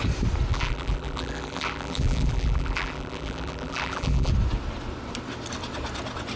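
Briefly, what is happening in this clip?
A dog panting close by while a bone folder rubs mull cloth into wet glue on a book spine.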